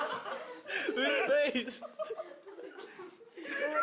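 A group of young people laughing and chuckling, with a loud burst of laughter about a second in that fades around three seconds and picks up again near the end.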